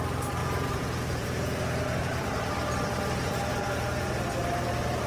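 A steady low engine hum, even in level throughout, with faint voices behind it.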